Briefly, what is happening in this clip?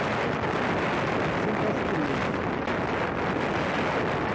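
Wind rushing and buffeting over the microphone of a Yamaha Fazer 150 motorcycle cruising at about 95 km/h, with the engine running steadily beneath it.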